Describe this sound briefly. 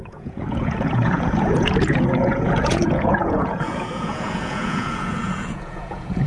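Scuba diver breathing through a regulator underwater.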